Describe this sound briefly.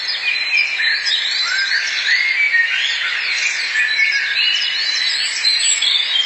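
A forest chorus of many songbirds singing and chirping at once, with their calls overlapping continuously.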